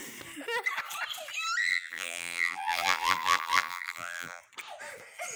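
Children shrieking and laughing, loud for about four seconds, then trailing off.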